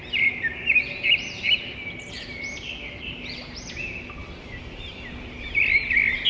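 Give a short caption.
Small birds chirping in quick, repeated calls.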